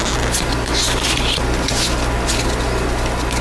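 Pokémon trading cards being handled and shuffled in the hands: a run of light flicks and rustles of card stock, mostly in the first half, sparser near the end.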